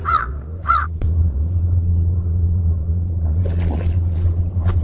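A bird calls twice in quick succession near the start, each call a short note rising then falling in pitch. About four seconds in comes a hiss of splashing water as the hooked yellowtail kingfish thrashes at the surface, over a steady low rumble.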